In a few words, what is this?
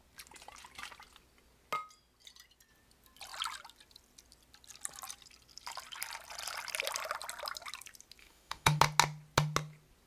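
pouring liquid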